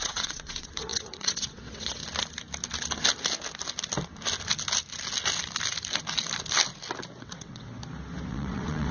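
Thin plastic packaging crinkling in irregular crackles as a plastic-bagged lip product is handled. The crackling thins out near the end as a low steady rumble rises.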